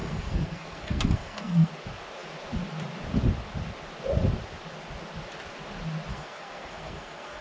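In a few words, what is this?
lake ice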